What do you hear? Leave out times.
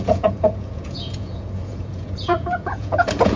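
Chickens clucking in a wire-mesh cage.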